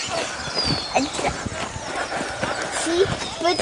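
Footsteps on a wood-chip mulch trail, with brief faint children's voices calling out.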